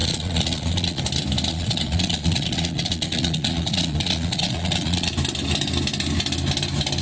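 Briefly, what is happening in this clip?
A 1954 Chevy panel wagon's 383 stroker small-block V8 with a big cam, running with a choppy, uneven "blap blap" lope from its exhaust.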